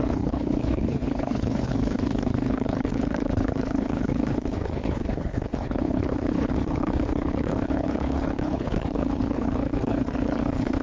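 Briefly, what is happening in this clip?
Honda XR650L's single-cylinder engine running while the motorcycle is ridden in traffic, with a loud steady drone that breaks off and returns several times.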